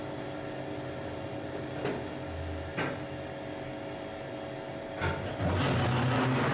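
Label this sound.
elevator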